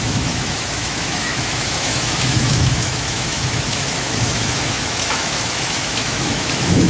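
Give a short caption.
Heavy rain pouring steadily onto corrugated tin roofs and trees.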